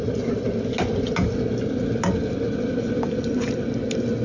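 A metal spoon moving through a plate of egusi soup, knocking against the dish in about four sharp clicks, over a steady low hum.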